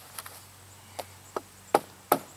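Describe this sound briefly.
Hammer knocking out old nails from a wooden split fence rail: a string of irregular sharp knocks of varying strength.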